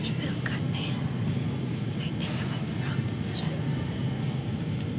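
A woman whispering to the camera over a steady low background hum.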